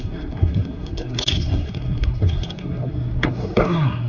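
Scattered clicks and rattles of a lipless crankbait and its treble hooks as a small spotted bass is unhooked by hand, with a brief wet rustle about one and a half seconds in. A steady low hum runs underneath.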